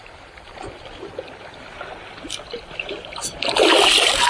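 A hooked fish thrashing at the water's surface: a sudden burst of splashing about three-quarters of the way in, after a few faint small ticks.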